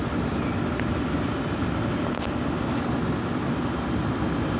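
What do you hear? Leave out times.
Ship engine running with a steady low rumble.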